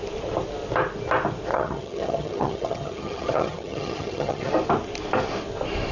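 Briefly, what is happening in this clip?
Kitchen knife cutting champignon mushrooms on a cutting board.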